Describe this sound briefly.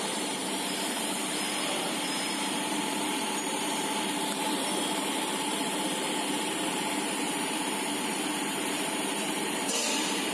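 Industrial machinery running with a steady hum made of several held tones.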